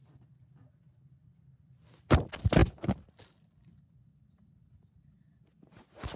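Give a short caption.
A bagged loaf of bread thrown onto an iPad lying face up.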